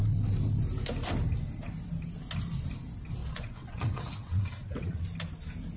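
Inside the cabin of a Honda N-BOX driving slowly: the low hum of its small three-cylinder kei-car engine and road rumble, with a few sharp clicks scattered through.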